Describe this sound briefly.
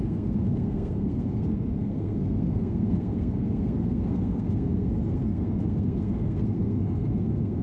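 Cabin noise inside a jet airliner rolling on the runway.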